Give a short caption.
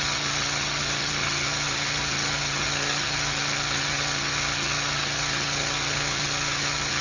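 Pressure washer motor running steadily with a constant low drone during a foam-cannon car wash.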